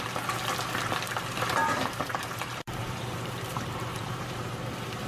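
Chicken gizzards deep-frying in olive oil in a frying pan: a steady, crackling sizzle of hot oil bubbling around the pieces as more gizzards are dropped in. The sound cuts out for an instant about two and a half seconds in.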